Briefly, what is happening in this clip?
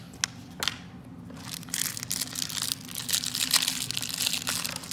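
Pink plastic wrapper around a small L.O.L. Surprise doll being torn and crumpled by hand.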